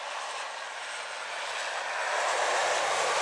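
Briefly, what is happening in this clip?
An ATR 72-600's twin turboprop engines (Pratt & Whitney Canada PW127M) and propellers during the landing roll just after touchdown.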